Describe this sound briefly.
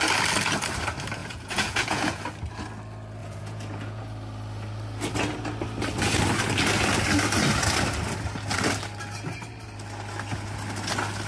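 Yanmar mini excavator's diesel engine running steadily while the garage's wooden wall and siding crack, splinter and crash under the bucket.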